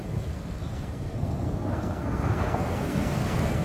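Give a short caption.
Small waves breaking and washing up a sandy beach in repeated surges, with wind buffeting the microphone.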